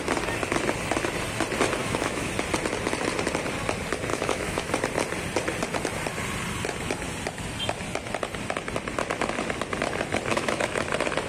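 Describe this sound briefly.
Aerial fireworks going off in a dense, continuous crackle of bangs and pops, with crowd and motorbike street noise beneath.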